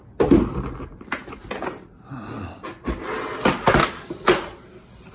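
Coffee maker packaging being handled during unboxing: a string of sharp knocks and taps with scraping and rustling between them, the loudest knock about half a second in.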